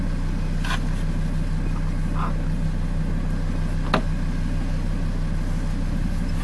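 Steady low hum of a vehicle engine idling, with a sharp click about three and a half seconds in.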